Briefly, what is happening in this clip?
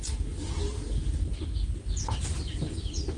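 Irregular sharp taps and knocks of a kitchen knife against a round wooden chopping board as small bananas are peeled and sliced, over a steady low hum.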